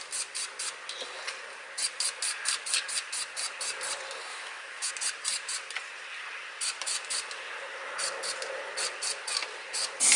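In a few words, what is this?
spray can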